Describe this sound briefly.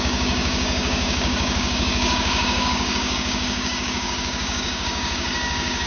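Band sawmill running steadily and ripping a sengon log lengthwise into boards. The sawing hiss changes level several times as the blade works through the wood.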